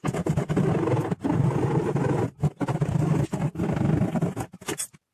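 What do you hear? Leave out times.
Cordless drill running with its bit grinding and scraping through wall plaster, heard in several short stretches that cut off and restart abruptly.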